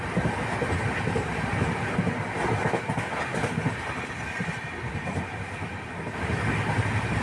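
Passenger train running along the track, heard from inside a carriage: a steady rumble of wheels on rail with faint irregular knocks.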